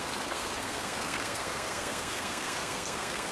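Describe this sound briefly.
Steady rain sound: an even hiss with faint scattered ticks, unchanging throughout.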